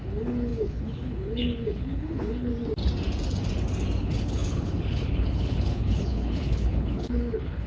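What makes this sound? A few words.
dove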